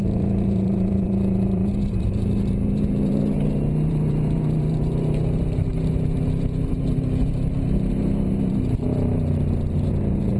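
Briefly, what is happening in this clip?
Subaru Forester XT's turbocharged flat-four engine heard from inside the cabin, its pitch climbing and falling again and again as it is revved through the gears. Steady road and tyre noise lies under it.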